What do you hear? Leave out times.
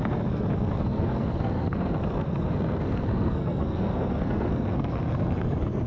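Wind buffeting the microphone: a steady, dense low rumble with no letup.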